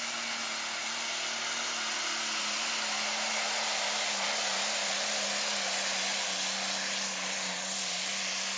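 Pulling semi truck's diesel engine running hard as it drags the weight sled, black smoke pouring from its stack. It is a loud, steady engine sound with a high hissing whine on top, and its pitch sags slightly under the load. Just before the end it falls away sharply.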